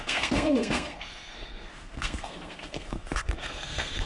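Maverick Quantum Flux RC car, still in its box, dropped and hitting the ground in a drop test: one sharp impact right at the start, followed by a few scattered light knocks and clicks as it settles and is handled.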